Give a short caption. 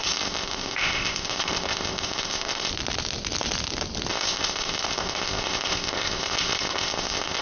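Burning firewood crackling.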